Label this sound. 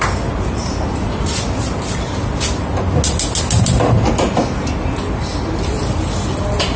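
gas igniter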